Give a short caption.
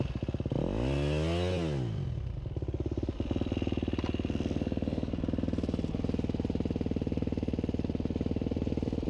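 Dirt bike engine revving hard as the rider accelerates.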